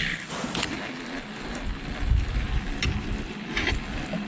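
A few sharp clicks and taps from handling a baitcasting rod and reel: one about a second in, another about three seconds in, and a short run of clicks just before the end, over a faint low rumble.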